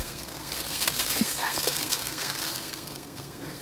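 Rustling of tomato plant leaves and stems as ripe tomatoes are picked by hand, with a few light knocks.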